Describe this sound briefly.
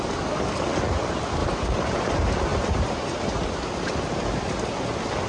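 Heavy rain pouring steadily onto the ground, leaves and roofs, a dense hiss of falling water.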